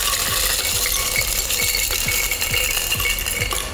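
Ice being poured from a metal cup into a glass blender jar over pineapple chunks: a steady rattling clatter of ice on glass and metal.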